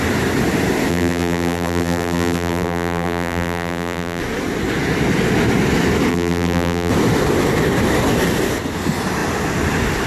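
Ocean surf breaking and washing up a sandy beach, a steady rushing wash that grows louder near the end.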